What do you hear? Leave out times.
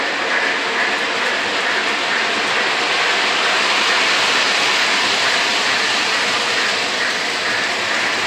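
O gauge model trains rolling around three-rail track, a steady rolling rumble of wheels on the rails.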